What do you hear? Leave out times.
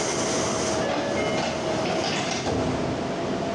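Interior of a Tokyo Metro 6000-series subway car: the car's equipment hums steadily.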